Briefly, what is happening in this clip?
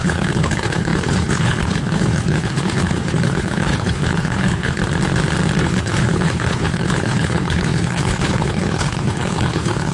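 A massed barrage of voladores (stick rockets) bursting in rapid, overlapping succession, the bangs running together into a continuous loud roar with no pause.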